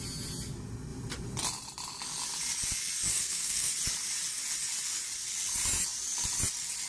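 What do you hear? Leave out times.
Automatic orbital pipe-welding carriage running its arc around a steel pipe joint: a steady crackling hiss, with a few sharp clicks.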